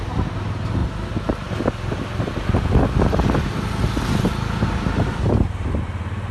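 Engine of a motorized tricycle running steadily under way, heard from inside its sidecar, with irregular knocks and rattles from the body as it rolls over the road.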